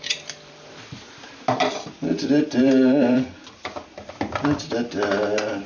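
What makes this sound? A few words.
harmonica case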